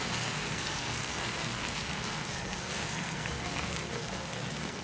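Semolina batter sizzling steadily in a hot, ghee-greased frying pan.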